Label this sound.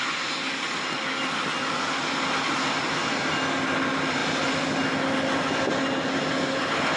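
train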